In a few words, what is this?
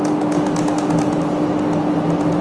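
keyboard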